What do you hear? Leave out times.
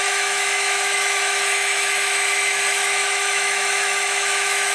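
Metal lathe running steadily, its motor and gearing whining with many steady tones, while a boring bar cuts the inside of a small metal cup for a metho burner.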